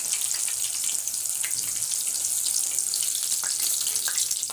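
Hot oil sizzling steadily in a kadai as deep-fried chicken pieces are lifted out with a wire skimmer, with a few small crackles and pops.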